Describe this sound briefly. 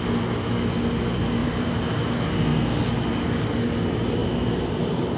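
Crickets trilling steadily in a high, thin continuous chirr, over a constant low mechanical hum.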